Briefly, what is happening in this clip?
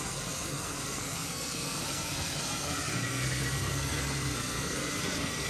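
Open fire hydrant gushing full force, a steady rushing hiss of water spraying across the street.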